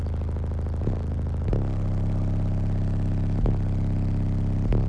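Single Skar ZvX 18-inch subwoofer in a ported box, driven by an Audiopipe 1800 amp, playing deep sustained bass notes at high volume, heard inside the truck cab. The notes step to a new pitch about two seconds in, and a few sharp clicks are heard every second or two.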